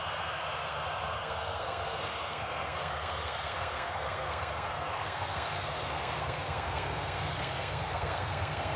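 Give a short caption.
Fokker 50's twin Pratt & Whitney Canada turboprop engines running steadily as the airliner rolls past on the ground: a loud propeller drone with a hiss on top.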